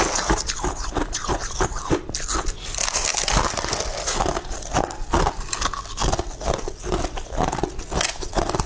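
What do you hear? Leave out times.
Crushed ice crunched and chewed between the teeth, close to a clip-on microphone, in a steady run of crackling crunches, with a metal spoon scooping through a tub of ice.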